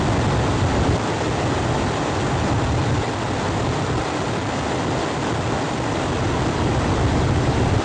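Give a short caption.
Aircraft engine and rushing air heard from inside the cabin: a steady, loud noise with a low rumble underneath.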